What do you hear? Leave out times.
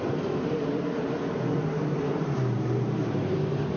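Dirt-track modified race cars' engines running at racing speed on the track, a loud, steady drone whose pitch rises and falls as the cars go around.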